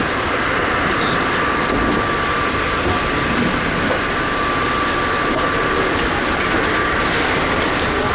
Montreal: Gare Centrale, inside arriving train - Gare Centrale, inside arriving train
equipment used: M-Audio MicroTrack II w/ Soundman CXS OKM II Binaural Mic
Binaural recording inside Amtrak train #68 (NY to Montreal) as it arrives at Gare Centrale